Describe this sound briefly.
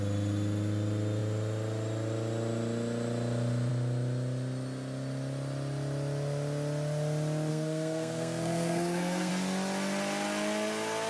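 Mitsubishi Eclipse GST's turbocharged 4G63 four-cylinder engine running on a chassis dyno.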